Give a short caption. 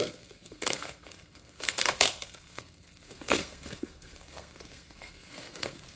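Thin plastic mailer bag and inner plastic wrapping crinkling and rustling as they are handled and torn open by hand, with a few sharp, louder crackles.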